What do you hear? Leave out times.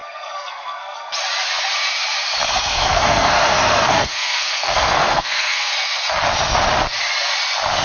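Handheld angle grinder with a cut-off disc cutting through a steel bar.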